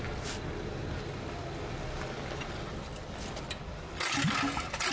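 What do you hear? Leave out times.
A 79cc Predator four-stroke single-cylinder engine being pull-started with its recoil starter.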